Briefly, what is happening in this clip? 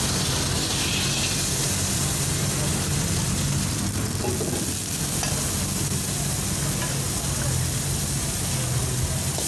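Food sizzling in a hot wok while a metal ladle stirs and scrapes it, with a few sharp clacks of the ladle against the wok and a steady low rumble underneath.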